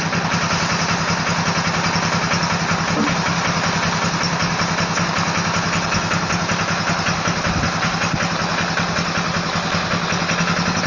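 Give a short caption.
Tractor engine idling with a rapid, even firing beat.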